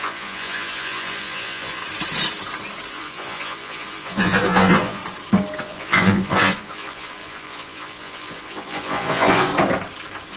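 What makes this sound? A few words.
dishes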